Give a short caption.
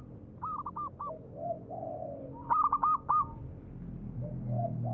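Zebra dove (perkutut) cooing.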